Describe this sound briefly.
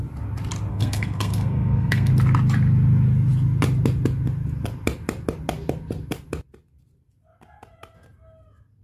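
Hard plastic toy makeup pieces handled close to the microphone: a low rubbing rumble.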